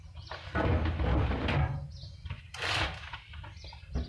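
Handling noises at a tumble dryer's open drum as laundry is loaded: rustling and soft knocks, with a sharper, louder knock near the end.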